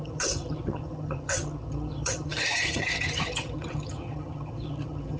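Eating sounds while chewing ribs: about half a dozen sharp mouth smacks and clicks, roughly a second apart, with a short sucking hiss about two and a half seconds in.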